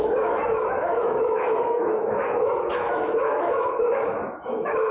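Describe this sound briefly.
Many shelter dogs barking and calling at once, a continuous overlapping din in a hard-walled kennel block, with only brief dips.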